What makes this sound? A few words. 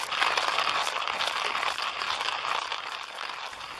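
campfire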